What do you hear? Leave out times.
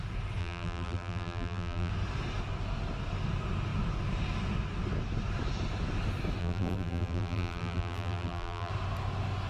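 Airbus A330-300's Rolls-Royce Trent 700 turbofans running at taxi power: a steady jet whine over a deep, even rumble as the airliner rolls along the taxiway.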